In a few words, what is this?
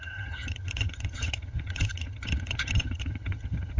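rifle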